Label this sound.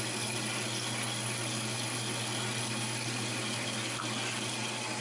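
water tap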